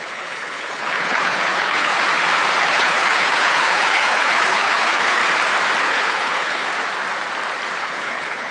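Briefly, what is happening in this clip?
A large audience applauding.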